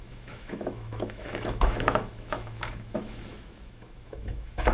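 Needle-nose pliers gripping and pulling pins out of a wooden model ship's stern gallery: a scatter of small, sharp clicks and taps, a cluster of them about two seconds in.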